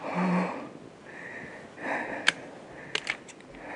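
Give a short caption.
A person breathing hard close to the microphone: several short, breathy huffs and sniffs.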